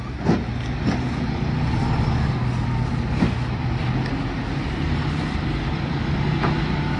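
Telehandler's diesel engine running steadily, with a few sharp knocks and one short beep near the start.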